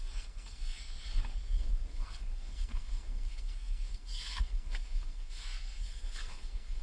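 Digging in wet, muddy sand with a short shovel and a gloved hand: a series of short, irregular scrapes, over a steady low rumble.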